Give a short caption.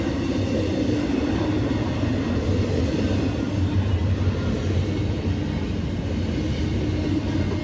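Norfolk Southern intermodal train's double-stack container well cars rolling steadily past, their wheels running on the rails with a continuous, even rumble.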